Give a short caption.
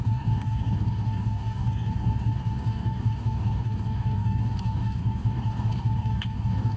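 Shacklock (Fisher & Paykel) Gentle Annie top-loading washing machine running steadily, heard from inside its tub while it spins: a loud, constant low motor hum with a steady whine above it. A few faint ticks come through now and then.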